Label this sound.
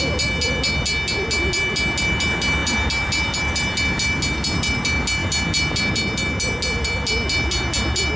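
crossing bell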